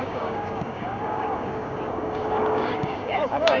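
Distant voices of spectators and players calling out across an open playing field. A couple of sharp clicks come near the end, and a close voice begins to say "Good".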